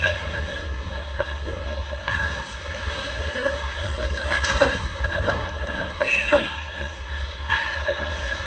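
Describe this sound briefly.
Ice hockey play at the net: skate blades carving and scraping the ice with brief squeals, and several sharp clacks of sticks and pucks as shots come in and are stopped, over a steady low rumble.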